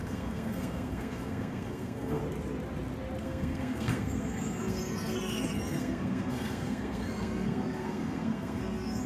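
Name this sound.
bird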